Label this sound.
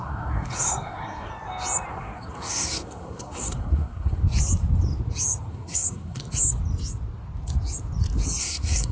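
sparrow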